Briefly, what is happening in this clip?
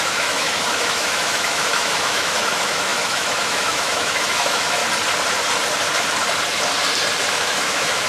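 Steady, even rush of running water that holds the same level throughout.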